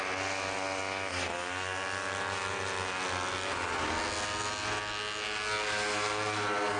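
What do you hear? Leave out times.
Vintage two-stroke racing snowmobile engines running hard on an ice course, their pitch rising and falling as the sleds accelerate and back off through the turns.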